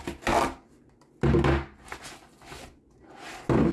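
Airsoft AK magazines being pulled out of a nylon placard's mag pouches and set down on a tabletop: a handful of separate knocks and thunks, the loudest about one and a half seconds in and just before the end.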